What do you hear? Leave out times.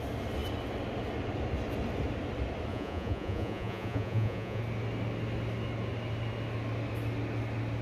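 Steady interior noise of an Alstom-built R160A New York subway car.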